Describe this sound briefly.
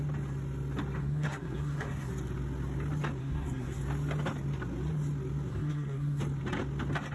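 Excavator's diesel engine running steadily under load, with the steel bucket knocking and scraping through soil and roots.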